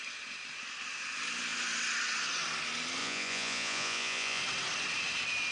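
The inline-four engine of a 2005 Honda CBR1000RR Fireblade accelerating under way, its pitch rising from about a second in and then holding steady, with wind rush over the microphone throughout.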